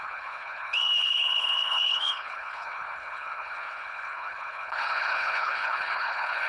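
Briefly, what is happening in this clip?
Sound decoder of a Märklin BR218 model diesel locomotive playing its diesel engine sound through a small onboard loudspeaker, thin and without bass.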